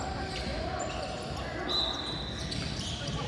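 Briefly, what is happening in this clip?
A basketball dribbling and bouncing on a hardwood gym floor, amid the echoing voices of players and spectators in a large hall. A few short, high-pitched squeaks cut through now and then.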